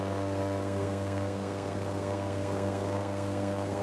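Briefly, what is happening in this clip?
Titan Tornado II light aircraft's engine and propeller droning at a steady pitch, heard from inside the cockpit while descending low over fields on approach.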